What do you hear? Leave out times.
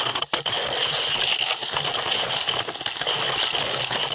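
Gutter vacuum sucking debris through a carbon-fibre pole.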